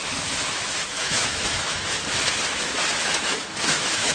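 Crinkling and rustling of a sheet of foil heat-reflective insulation being handled and pressed into place, a loud, irregular crackling hiss.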